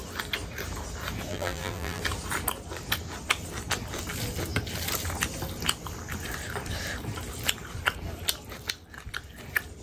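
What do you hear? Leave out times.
Close-miked eating by hand: mouthfuls of rice and fried pork pickle chewed with irregular wet smacks and clicks, and fingers squishing and scooping rice on the plate.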